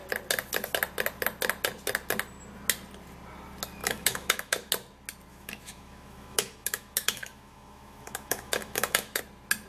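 Metal spoon clinking against a small glass bowl while stirring a thick potato paste: quick runs of light clicks, about five a second at first, thinning out in the middle and picking up again near the end.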